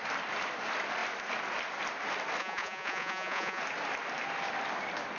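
Large crowd of tennis spectators applauding, many hands clapping at once, slowly dying down toward the end.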